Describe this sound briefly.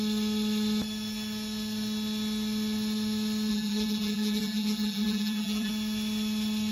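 Makera Carvera Air desktop CNC's spindle turning a single-flute carbide end mill at 12,000 RPM, slotting 1/8-inch 6061 aluminum plate at a shallow progressive step-down. A steady low hum with a higher whine over it, swelling and easing slightly as the cutter goes back and forth along the slot.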